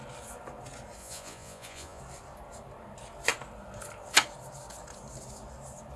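A CD and its stiff card sleeve being handled: faint rustling and light ticks of card and plastic, with two sharp taps a second apart near the middle.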